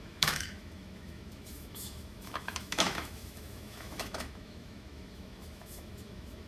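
A large paper gift bag and a cardboard toy box being handled as a small child lifts the boxed toy out of the bag: a few scattered knocks and rustles, the loudest about half a second in and a cluster around two and a half to three seconds in.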